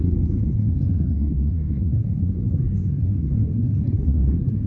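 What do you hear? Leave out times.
Steady low rumble of an airliner's jet engines and rushing air, heard inside the passenger cabin during the climb after takeoff.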